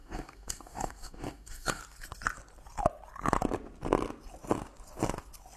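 Close-up chewing and biting of sugar-crusted blue jelly candy cubes: a run of crisp crunches, a couple each second.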